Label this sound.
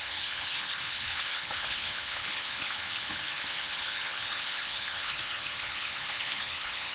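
frying food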